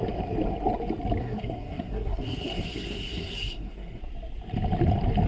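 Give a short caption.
Scuba regulator breathing heard underwater.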